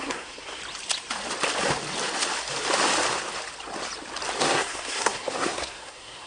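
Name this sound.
water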